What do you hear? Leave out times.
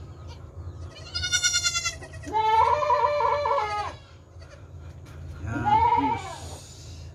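Three-day-old goat kids bleating as one is held and dosed with syrup: several separate cries.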